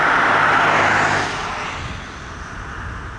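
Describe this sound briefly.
Car cabin noise at highway speed.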